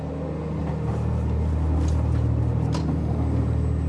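Steady low running rumble of a moving train, heard from inside as someone walks through the gangway between cars. It grows louder about a second in, and a couple of faint clicks come near the middle.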